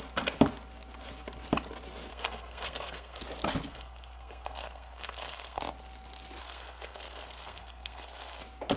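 Plastic bag around a computer power supply crinkling as the unit is handled and lifted out of its cardboard box, with several sharp knocks, the loudest a little under half a second in.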